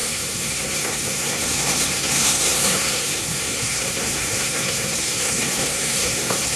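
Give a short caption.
Flour-dredged shrimp deep-frying in hot oil in a fryer basket: a steady sizzle with crackling pops that grows gradually louder.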